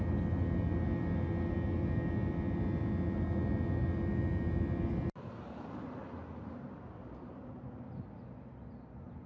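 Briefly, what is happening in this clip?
Airliner cabin noise during takeoff roll and climb: a loud, steady rush of jet engine and air noise with a steady high whine.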